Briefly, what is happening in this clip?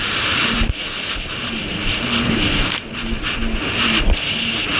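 Yamaha jet ski engine running at speed, with a steady hiss of wind and water spray rushing past.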